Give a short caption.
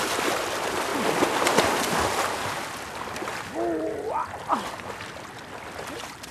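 Splashing and sloshing of feet wading through shallow water.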